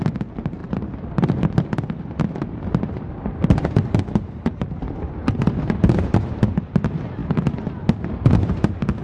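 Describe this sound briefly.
Aerial firework shells bursting in quick succession, a dense run of sharp bangs and deeper booms with barely a pause between them.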